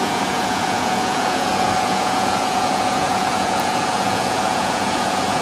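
Steady rush of cooling fans from a running RF power amplifier and its test equipment, with a faint steady tone above the fan noise.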